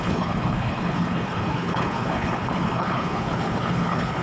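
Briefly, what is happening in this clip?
NJ Transit commuter train, an ALP-46A electric locomotive with bi-level coaches, getting underway from the station with a steady electric hum.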